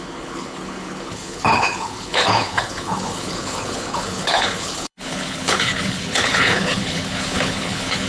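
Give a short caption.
A knife cutting tomato on a plastic chopping board, with a few sharp knocks and clatters of kitchenware.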